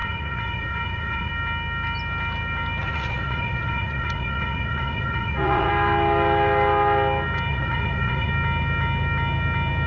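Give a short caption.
Union Pacific diesel locomotive approaching on a freight train.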